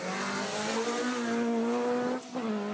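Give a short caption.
Rally car engines revving hard as cars go through a stage, pitch climbing and dropping again several times with gear changes and lifts.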